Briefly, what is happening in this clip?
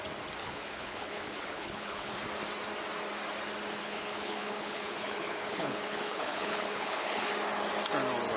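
Wind rushing over the camera microphone on a moving ski chairlift.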